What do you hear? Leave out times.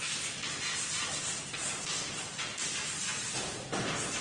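Chalk writing on a chalkboard: a quick, irregular run of short scratchy strokes and taps.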